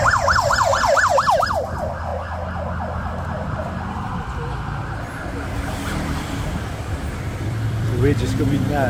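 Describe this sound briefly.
Engine and road noise heard from the open back of a moving songthaew (baht bus) in traffic.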